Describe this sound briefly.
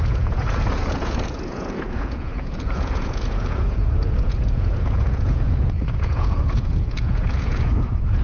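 Heavy wind buffeting on the microphone with steady tyre-on-dirt noise and frequent rattles and knocks from a mountain bike riding down a bike-park trail.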